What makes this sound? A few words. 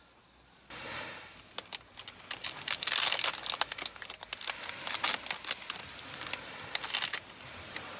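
plastic wrapper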